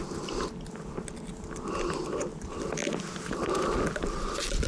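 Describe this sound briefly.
Rustling in dry grass and scattered small clicks as hands handle a catfish and work the hook out of its mouth.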